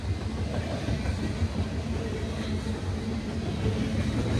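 Loaded centerbeam flatcars of a freight train rolling past: a steady rumble and clatter of steel wheels on rails.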